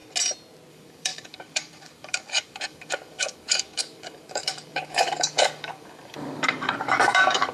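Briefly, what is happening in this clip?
Hand socket ratchet clicking in bursts of rapid ticks as bolts and lock nuts are run down on a steel motorcycle luggage rack, with scattered clinks of small hardware between the bursts.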